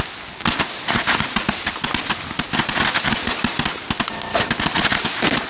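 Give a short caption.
Firework battery firing, a dense rapid run of sharp cracks and pops.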